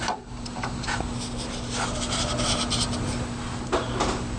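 Cotton swab scrubbing inside a GM PCM wiring connector to clean out dirt: a series of short scratchy rubs over a steady low hum.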